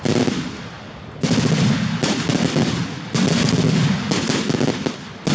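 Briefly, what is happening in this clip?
Daylight fireworks display: a steady barrage of loud explosive reports, in clusters with brief lulls.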